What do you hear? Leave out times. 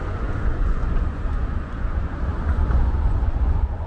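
Steady city road traffic: cars passing on a busy street, an even wash of tyre and engine noise with a strong low rumble underneath.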